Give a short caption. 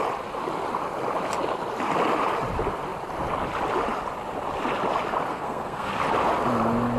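Small choppy waves lapping and washing against a rocky shoreline.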